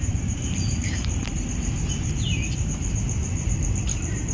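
Steady, high-pitched insect trill in even rapid pulses, over a low rumble, with a faint falling bird chirp about halfway through and a couple of sharp clicks just before it.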